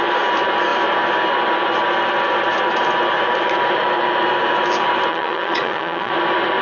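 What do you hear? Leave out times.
Shortwave receiver tuned to 15 MHz, hissing with static from its speaker, with a steady whistle under the hiss. A few light clicks and rustles come from wire being wound around a paper cup as a makeshift antenna.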